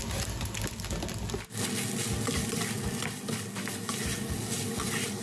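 Egg fried rice being stirred and tossed in a steel pot with a metal spoon: repeated clicks and scrapes of the spoon against the pot, with a light frying sizzle.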